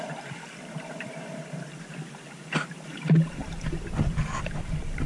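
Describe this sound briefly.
Underwater sound picked up by a submerged camera.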